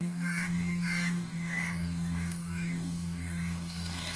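Crows cawing repeatedly over a steady low hum. Near the end, water splashes and pours off a cloth net lifted out of a muddy puddle.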